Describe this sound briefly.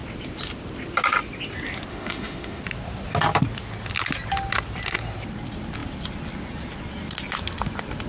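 Chocolate bars snapped into squares by hand over an aluminium pot: sharp snaps at irregular intervals as pieces break off and drop onto the heap.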